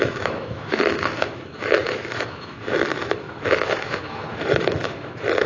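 Close-up mouth sounds of someone chewing dry lumps of charcoal: crisp, crackly crunches about once a second.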